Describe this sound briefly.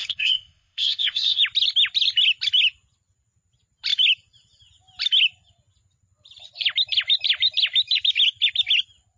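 Sooty-headed bulbul calling.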